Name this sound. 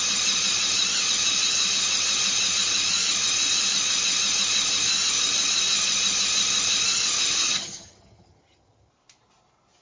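toy motor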